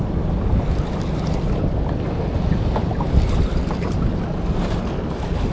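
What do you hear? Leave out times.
Wind buffeting the microphone and open sea water around a small boat, a steady low rumble, with faint clicks from a spinning reel being cranked.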